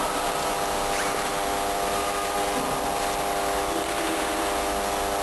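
An organ holding one steady chord of several notes, unchanging throughout, in a reverberant church.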